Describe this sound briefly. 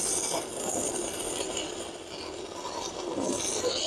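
Stick-welding arc from a Uyustools 160 A IGBT inverter welder burning a No. 10 electrode at full current.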